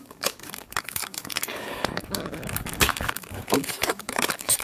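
Clear plastic wrapping around a pack of AA batteries crinkling and tearing as it is pulled open, with many sharp irregular crackles.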